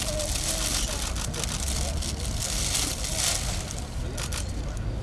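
Cellophane wrapping of a flower bouquet crinkling and rustling as it is handled and set down, dying away about four seconds in.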